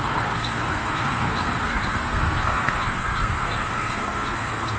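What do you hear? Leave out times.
Outdoor ambience: wind rumbling on the microphone.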